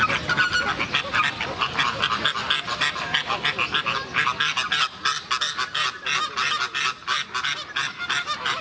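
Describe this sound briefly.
A flock of birds honking and chattering without a break, many calls overlapping.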